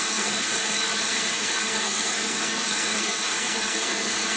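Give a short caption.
Abrasive blast nozzle in a sandblasting cabinet hissing steadily as it strips paint and rust from the pressed-steel cab of a toy truck, with a faint steady hum underneath.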